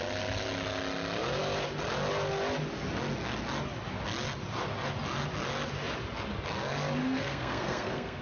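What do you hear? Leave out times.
Grave Digger monster truck's engine revving hard, its pitch repeatedly rising and falling as the truck drives the arena and launches off a jump.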